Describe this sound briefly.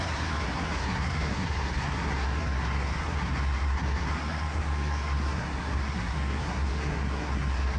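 Steady low rumble of road traffic with an engine hum, under a faint even hiss.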